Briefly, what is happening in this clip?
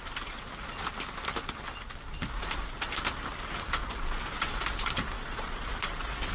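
Small hail and rain pelting a car's roof and windshield, heard from inside the cabin: a dense, steady patter of sharp ticks over a low rumble.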